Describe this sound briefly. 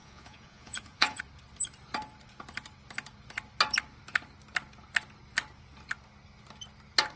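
Hand-cranked leveling jack on a Vallee Big Red portable sawmill frame being wound.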